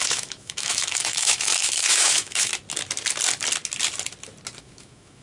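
Plastic trading-card packaging crinkling and tearing as it is opened: a run of rustling bursts, loudest about one and a half seconds in, that die away near the end.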